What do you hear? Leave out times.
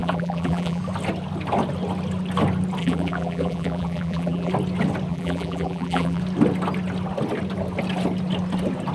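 A small boat's outboard motor running at a steady speed, a constant low hum, while small waves slap and knock irregularly against the aluminium hull.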